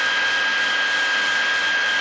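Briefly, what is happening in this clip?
Helicopter cabin noise: a steady high whine with several held tones over a constant rush of engine and rotor noise, heard from inside the cabin.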